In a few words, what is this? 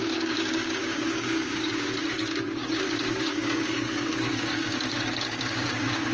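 cement mixer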